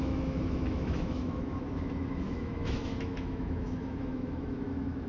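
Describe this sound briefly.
Double-decker bus engine and drivetrain heard from the upper deck while under way: a steady low drone with a humming engine tone, scattered rattles and clicks from the bodywork.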